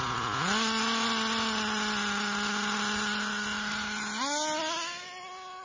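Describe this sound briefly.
Small nitro glow engine of an RC truck idling while its carburetor is being adjusted.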